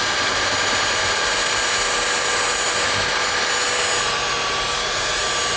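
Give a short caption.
Handheld electric paddle mixer churning cement-based overlay powder into water in a bucket.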